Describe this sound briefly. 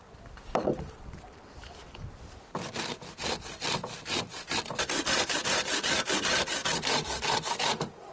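Bees buzzing steadily in flowering cherry blossom. After a pause there is one sharp knock.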